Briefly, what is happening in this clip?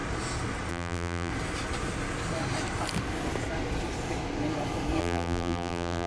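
Steady rumble and rushing noise of an Amtrak passenger train running at speed, heard inside the coach, with faint passenger voices in the background.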